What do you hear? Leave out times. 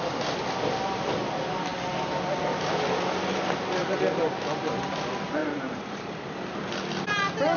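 Indistinct chatter of several people over a steady low drone of street traffic.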